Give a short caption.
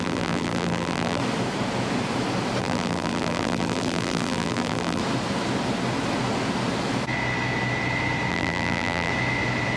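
Fire apparatus diesel engines and pumps running with a steady low rumble.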